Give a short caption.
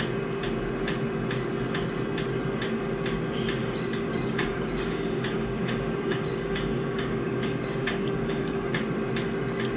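Office copier's steady idling hum, with short high key beeps at irregular intervals and light taps as its touchscreen is pressed.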